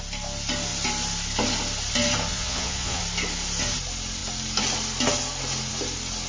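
Sliced onions, tomato and green chillies sizzling as they fry in a metal pot, stirred with a metal ladle that scrapes and knocks against the pot again and again.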